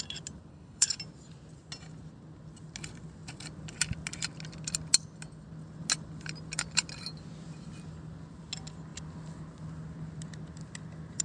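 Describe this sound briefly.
Metal parts of a folding survival shovel clicking and clinking as the handle sections, collar and fittings are handled and fitted together.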